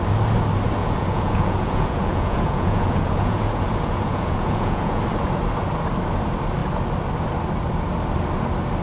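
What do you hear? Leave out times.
Jeep driving along a mountain road, heard from its hood: a steady low engine drone mixed with tyre and road noise.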